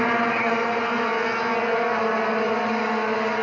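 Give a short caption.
A pack of short-track sports trucks racing together around a paved oval, their engines running at high revs as a steady blend of many engine notes.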